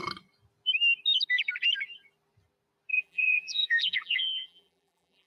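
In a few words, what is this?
songbird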